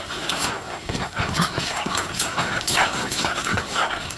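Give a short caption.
Pug playing wildly on a bed.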